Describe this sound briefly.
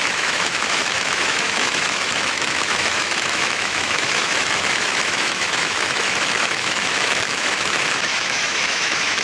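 Steady rain falling outdoors: an even, unbroken hiss of raindrops with no letup.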